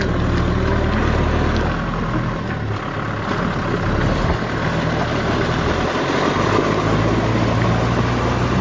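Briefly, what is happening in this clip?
Farm tractor's diesel engine working under load in wet paddy mud, its pitch rising and falling as the load changes.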